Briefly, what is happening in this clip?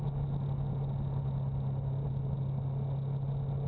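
A vehicle engine running steadily at cruising speed over a constant rushing road noise.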